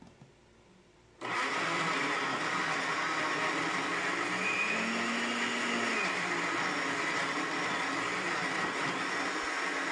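Countertop electric blender switched on about one and a half seconds in, then running steadily as it churns mango pieces in its glass jar into a shake.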